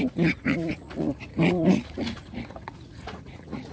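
Puppies play-fighting, giving a quick run of about nine short yips in the first two seconds or so, then going quieter.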